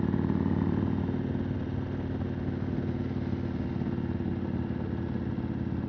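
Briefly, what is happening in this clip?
Yamaha Road Star V-twin motorcycle engine running steadily as the bike rides along.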